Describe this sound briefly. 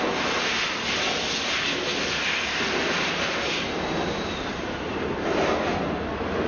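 Loaded freight wagons carrying steel plate and steel coil rolling past: a steady rumble and rattle of steel wheels on the rails, with repeated clatter as the wheels cross rail joints.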